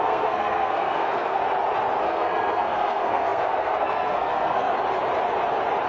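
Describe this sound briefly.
A steady, loud wash of crowd-like noise that holds without a break.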